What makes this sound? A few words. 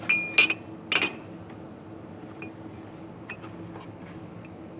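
mugs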